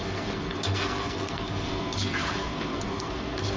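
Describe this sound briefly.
A perforated metal spatula stirring pieces of soya chaap through thick, simmering masala gravy in a kadhai, over a steady sizzle.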